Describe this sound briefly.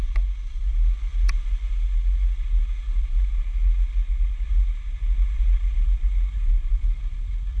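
Steady low rumble of wind on the microphone while skiing downhill, with a faint hiss of skis gliding on snow.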